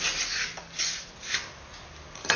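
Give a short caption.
Wooden spatula scraping and stirring powdered sugar into roasted mawa in a pan: repeated rasping strokes.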